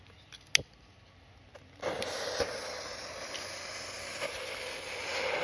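A sharp click about half a second in, then a coloured-smoke firecracker in a hole in the ground catches and burns with a loud steady hiss while spraying sparks, with a single pop shortly after it lights.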